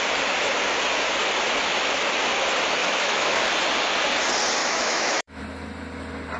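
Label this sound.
river, excavator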